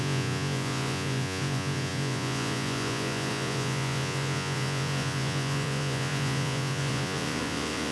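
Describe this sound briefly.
1999 Ford Ranger V6 engine held at a steady raised speed of about 2,500 rpm.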